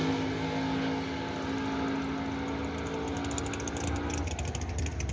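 Super Stock drag car's engine at full throttle heading away down the strip. Its steady note fades and is gone about four and a half seconds in, leaving a low rumble and faint clicking.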